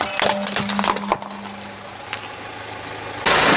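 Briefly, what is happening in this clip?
Car engine idling while its tyre rolls over hard plastic toys.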